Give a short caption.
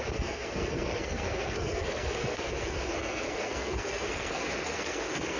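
Wind rushing through the leaves of a tree canopy, a steady rustling hiss, with gusts buffeting the microphone as an uneven low rumble.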